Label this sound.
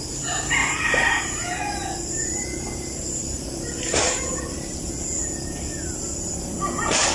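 rooster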